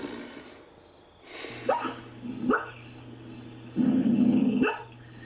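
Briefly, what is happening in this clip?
Snoring.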